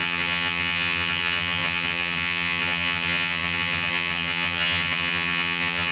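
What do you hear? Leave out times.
Fiberglass chopper gun spraying resin and chopped glass strand onto a turning tank mandrel, laying the chop liner: a steady mechanical whine over a hiss.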